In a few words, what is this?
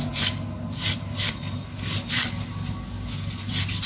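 nail rubbing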